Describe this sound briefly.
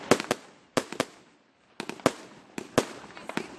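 Fireworks going off in quick succession: sharp bangs and crackling bursts of aerial shells.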